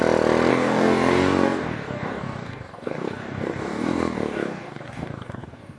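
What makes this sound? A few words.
motorcycle exhaust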